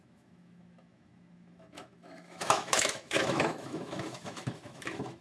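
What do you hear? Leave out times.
Black plastic enclosure of an external hard drive being pried apart by hand: a few sharp clicks, a short pause.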